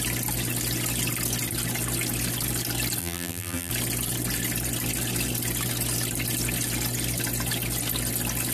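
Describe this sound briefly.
Aquarium water trickling and splashing into the tank from the filter outflow, with a steady low hum underneath.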